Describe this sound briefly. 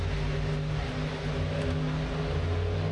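Powerboat racing engine running loud, its pitch stepping up and down as the revs change.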